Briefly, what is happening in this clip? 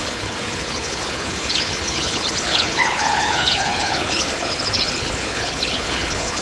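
Outdoor ambience.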